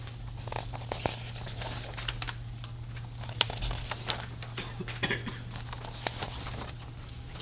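Sheets of paper rustling and crinkling as handouts are passed around and handled, with scattered light clicks and knocks, over a steady low hum.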